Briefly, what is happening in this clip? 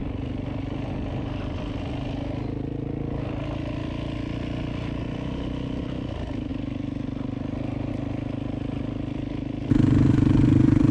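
Yamaha 450 dirt bike's single-cylinder four-stroke engine running steadily at low throttle while riding.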